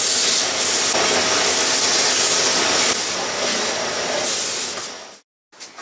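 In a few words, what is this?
shop vacuum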